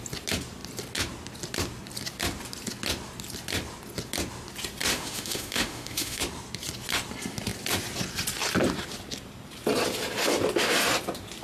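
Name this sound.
plastic card holders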